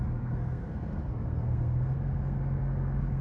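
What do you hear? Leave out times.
Car driving at road speed, heard from inside the cabin: a steady engine hum that shifts pitch a few times over constant tyre and road noise.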